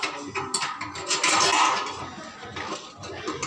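Small metal parts clinking and clattering as a satellite dish's metal LNB bracket and its fittings are handled, with a louder clatter about one and a half seconds in.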